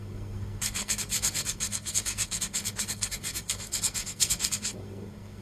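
400-grit sandpaper pinched around a thin enamelled copper wire and rubbed back and forth along it in quick, even strokes, several a second, sanding the burnt insulation off the wire's end. The rubbing starts about a second in and stops about five seconds in.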